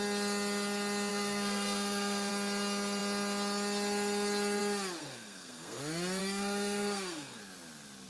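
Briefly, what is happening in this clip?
RC model airplane engine running at a steady high speed on the ground.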